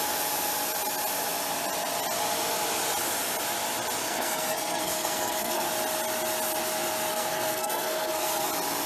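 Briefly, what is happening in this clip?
Small high-intensity gas micro burner running full, its tube glowing red-hot.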